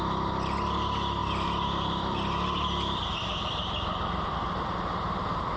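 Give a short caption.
Indoor rental go-kart running at speed, heard from on board: a steady, loud motor and rolling noise through the lap, with a few brief high-pitched squeals.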